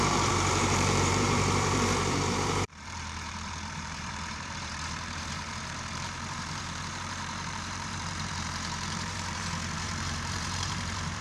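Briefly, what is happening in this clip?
Diesel engine of a YTO tractor running steadily while it pushes soil with a front blade.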